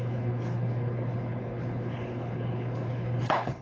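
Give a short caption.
Steady low hum.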